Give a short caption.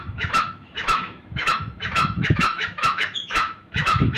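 Green junglefowl cackling (ngekek).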